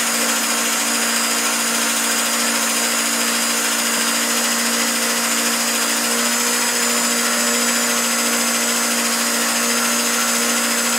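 Home-movie projector running: a steady hum from its motor and cooling fan over an even hiss.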